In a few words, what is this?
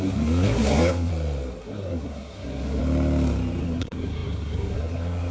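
car exhaust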